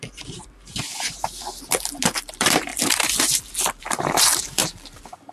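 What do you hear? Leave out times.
A knife slitting and tearing the plastic shrink wrap off a sealed Topps Tier One baseball card box, with irregular crinkling rips and scrapes.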